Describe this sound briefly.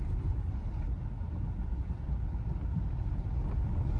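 In-cabin noise of a Hyundai hatchback driving in fourth gear over a dirt field: a steady low engine and tyre rumble.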